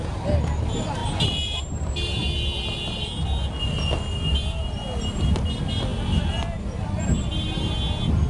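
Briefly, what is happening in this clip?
Motorcycle and car horns tooting again and again in a street packed with slow-moving motorcycles and cars, over engine rumble and crowd voices.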